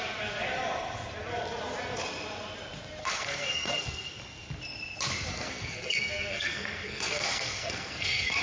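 Badminton rally: sharp racket strikes on the shuttlecock every second or two, with high squeaks of players' shoes on the court mat, echoing in a large hall.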